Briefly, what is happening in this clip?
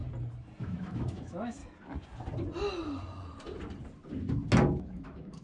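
A few sharp knocks and thuds on an aluminium boat as a freshly caught Spanish mackerel is hauled aboard, with voices talking between them.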